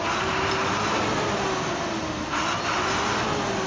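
Dump truck running with its body raised on the hydraulic ram while a load of river sand slides out the back. There is a steady rushing noise with a wavering engine or pump note, and the hiss grows brighter about two and a half seconds in.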